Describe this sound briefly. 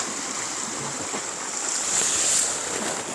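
Sea waves washing against the shore rocks: a steady rushing.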